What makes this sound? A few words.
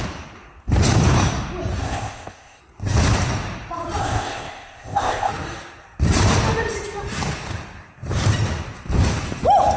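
trampoline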